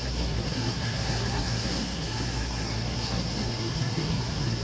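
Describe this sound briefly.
Two coupled Class 221 Super Voyager diesel-electric units pulling into a station platform at low speed: their underfloor diesel engines drone steadily under the rumble of wheels on rail.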